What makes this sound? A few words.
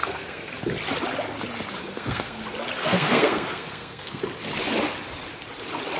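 waves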